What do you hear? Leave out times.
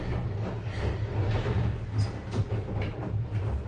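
LG DirectDrive front-loading washing machine tumbling a load in its wash phase: a steady low hum from the direct-drive motor and drum under the swish of wet clothes and water turning over.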